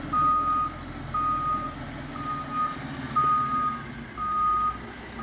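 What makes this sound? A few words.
garbage truck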